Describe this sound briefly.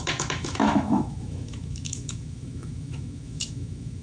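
Plastic disposable lighter being pulled apart by hand: scattered small clicks, snaps and scrapes of plastic and metal parts.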